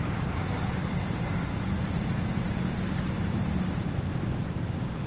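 Diesel-hauled train running in the distance: a low, steady rumble, with a steadier engine hum standing out through the middle.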